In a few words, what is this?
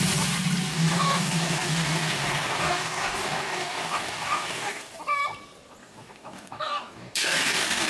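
chicken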